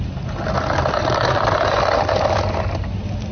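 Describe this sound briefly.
Small plastic clicks, ticks and scrapes as the arms and cans of diecast model garbage trucks are worked by hand.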